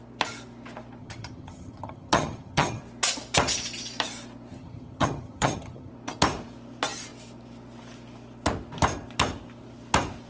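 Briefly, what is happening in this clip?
Chef's knife striking a cutting board again and again as ginger is crushed and minced.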